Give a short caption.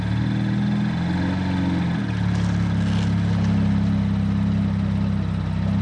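BMW 335i's turbocharged inline-six engine idling, loud and steady.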